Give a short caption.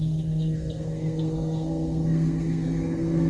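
A motor engine running steadily.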